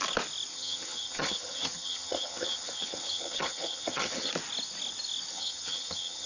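Cardboard shipping box being opened by hand: flaps pulled back and folded, giving several sharp cracks and knocks, the loudest about one and a half and three and a half seconds in. Crickets chirp steadily underneath.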